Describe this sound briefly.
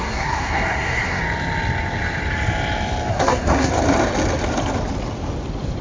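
Radio-controlled model airplane's motor whining and falling steadily in pitch as the plane flies past low and comes down.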